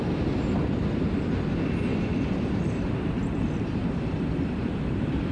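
Low, steady rumble of a train of covered grain hopper cars rolling away on the rails, fading slowly as the last cars leave.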